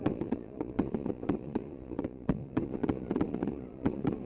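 Aerial fireworks exploding in quick, irregular succession: a dense run of sharp bangs and crackles, several a second.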